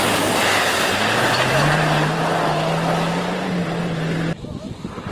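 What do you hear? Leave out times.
Rally cars driving hard past the camera one after another, engines revving up and dropping back between gear changes, with tyre and road noise; the sound changes abruptly several times as one car gives way to the next.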